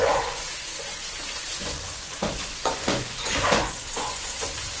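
Vegetables sizzling steadily in hot oil in a metal pot as they are stirred with a slotted spatula. A few short scrapes and knocks of the spatula come around the middle.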